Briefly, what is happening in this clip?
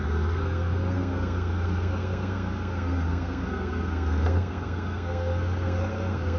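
Four-axle dump truck's diesel engine running steadily with a low drone while it powers the hydraulic hoist that tips the loaded bed up to dump soil.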